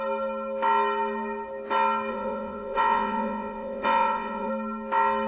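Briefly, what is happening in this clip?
A single church bell.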